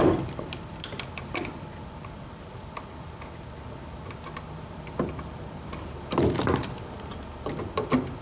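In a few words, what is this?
cover plate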